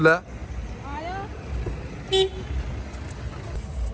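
A vehicle horn gives one short beep about halfway through, over a steady low rumble. A voice speaks briefly at the start.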